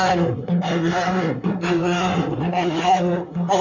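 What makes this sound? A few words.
crowd chanting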